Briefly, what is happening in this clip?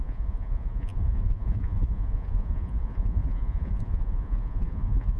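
Wind buffeting an outdoor microphone: a steady low rumble with a faint hiss above it.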